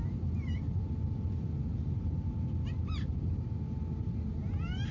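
Steady low rumble of an airliner's jet engines while taxiing, heard inside the passenger cabin, with a faint steady whine over it. A few short high-pitched cries that rise and fall come about three seconds in, and a rising one near the end.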